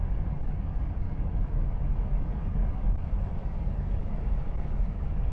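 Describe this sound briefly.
Steady low rumble of a car driving along a paved road: tyre, engine and wind noise, heaviest in the deep bass and wavering slightly in loudness.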